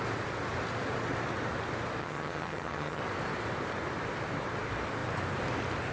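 Toyota Tacoma pickup fording a shallow river at low speed: its engine running steadily, with a continuous wash of water splashing around the tyres.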